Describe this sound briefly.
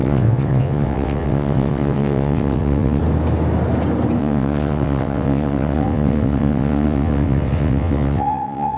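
The Botchan Ressha, a diesel replica steam locomotive, pulls away: a steady low engine rumble mixed with the noise of its wheels on the rails.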